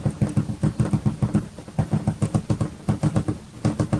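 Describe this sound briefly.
A soft pastel stick dabbed rapidly against dark pastel paper taped to a board.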